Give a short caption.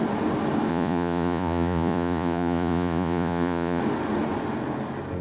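Canister gas stove burner running through a remote hose adapter, its flame making a steady rushing hiss.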